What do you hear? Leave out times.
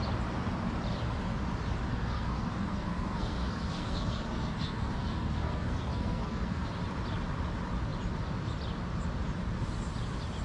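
Many short, high bird chirps over a steady low rumble.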